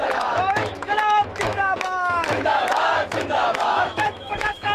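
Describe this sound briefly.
A crowd of protesters shouting slogans together.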